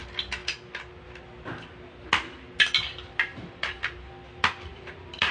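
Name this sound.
toy bricks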